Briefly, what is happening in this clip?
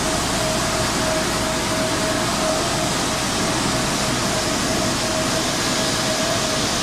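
Pet food production line machinery running: a loud, steady wash of machine noise with one constant mid-pitched whine.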